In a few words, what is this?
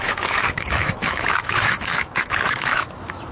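spice mill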